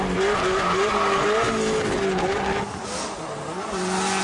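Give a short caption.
Drift car engine held at high revs, its pitch rising and falling with the throttle, over tyre squeal and skidding.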